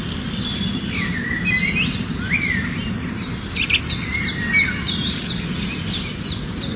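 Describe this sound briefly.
Birds chirping and singing, with many short calls, gliding notes and rapid trills throughout, over a faint low background hum.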